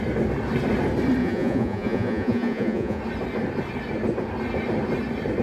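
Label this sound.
train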